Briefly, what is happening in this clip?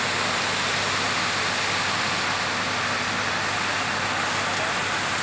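Fire engine running steadily at the scene, a low engine hum under a loud, even rushing noise.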